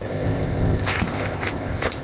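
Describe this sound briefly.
A car tyre slowly rolling over objects on asphalt and crushing them: repeated cracks and crunches over a low rumble from the tyre.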